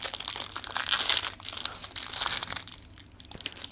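Foil trading-card pack wrapper being opened by hand, crinkling and crackling, with the rustle thinning out near the end.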